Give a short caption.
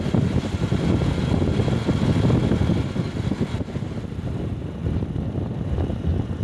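Motorcycle riding at road speed: the engine running steadily under heavy wind buffeting on the microphone.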